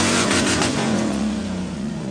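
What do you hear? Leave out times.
Jeep Wrangler YJ's engine revving in repeated bursts as it crawls over loose rock and dirt, pitch rising and falling with the throttle.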